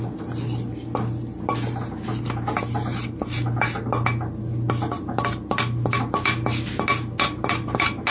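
Spoon scraping and tapping diced vegetables out of a stainless steel pan into a metal mixing bowl: a run of light clicks and knocks, coming faster in the second half, over a steady low hum.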